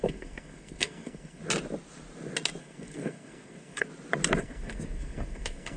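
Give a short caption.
Trekking pole tip and boots knocking and scraping on loose rock while walking over a boulder field.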